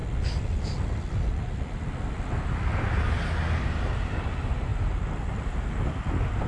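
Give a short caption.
Wind buffeting the microphone of a camera on a moving road bicycle.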